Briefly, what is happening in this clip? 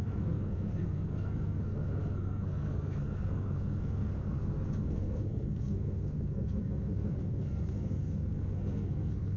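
Rhaetian Railway ABe 8/12 electric train running steadily along the track. It makes a continuous low rumble with a steady hum underneath.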